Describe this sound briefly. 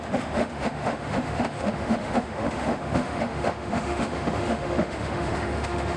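Antique belt-driven rock crusher running off a tractor's flat belt and crushing stone, a steady rhythmic clatter over the tractor engine.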